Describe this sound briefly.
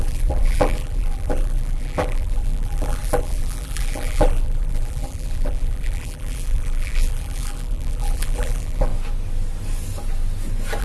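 Wooden spatula stirring hot milk in a nonstick pan while sugar dissolves, with frequent knocks and scrapes of the spatula against the pan.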